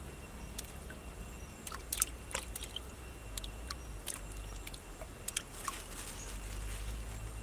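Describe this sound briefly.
Hands packing and smoothing wet mud and sand: scattered short wet squishes and pats.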